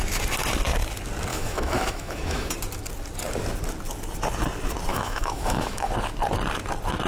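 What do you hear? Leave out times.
Frozen shaved ice being bitten and chewed close to the microphone: a run of crisp, irregular crunches and crackles.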